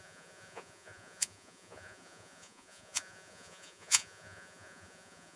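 Metal fork clinking against a plate while cutting and lifting a piece of chocolate cake: a few sharp separate clicks, the loudest about three and a half seconds in.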